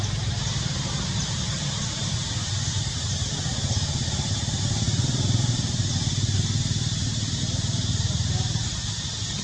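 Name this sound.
vehicle engine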